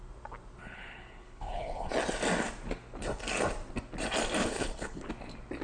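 Kongguksu noodles (thin wheat noodles in cold soy-milk broth) being slurped into the mouth. A quieter couple of seconds is followed, from about one and a half seconds in, by loud repeated slurps, about one a second.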